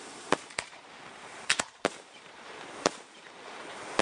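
Fireworks going off at night: about seven sharp bangs at irregular intervals, two of them in quick succession, over a steady hiss.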